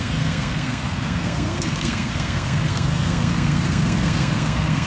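Steady low rumble of road traffic or a running vehicle engine, with a couple of faint clicks about two seconds in.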